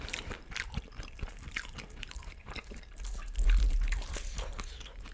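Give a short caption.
Close-miked eating sounds: wet chewing and mouth clicks from mouthfuls of rice and dal, mixed with the squelch of a bare hand working rice into dal on a steel plate. A few dull low thuds stand out now and then.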